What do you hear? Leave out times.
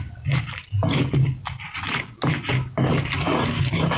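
Pestle grinding and crushing fried tomatoes, shallots, garlic and chilies in a cobek mortar: quiet, irregular wet squishing and crunching with soft knocks of the pestle against the mortar.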